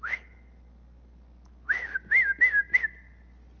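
A man whistling with his lips the way one calls a dog or other animal to come: one short rising whistle near the start, then a quick run of four chirping notes about two seconds in.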